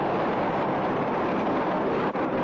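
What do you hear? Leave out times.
Lever-steered all-terrain vehicle (vezdekhod) under way, heard from on board: its engine and running gear make a loud, steady roar throughout.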